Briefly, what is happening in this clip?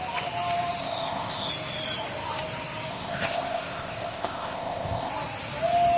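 Steady high buzz of insects in the undergrowth, with birds calling now and then in short falling chirps and a lower wavering call.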